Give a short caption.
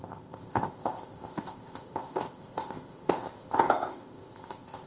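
Scattered light clicks and taps of hands handling grape leaves and filling at metal trays and plastic tubs while rolling stuffed vine leaves.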